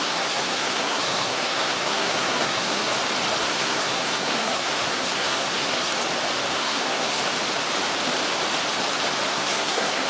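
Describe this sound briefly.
Medium rain falling steadily in an alley, an even hiss. A few single sharp ticks stand out above it now and then.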